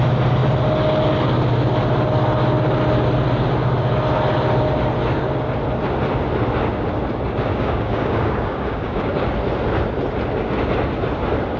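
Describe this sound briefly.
WDP4D diesel-electric locomotive's EMD two-stroke V16 engine running steadily under load as it hauls the express.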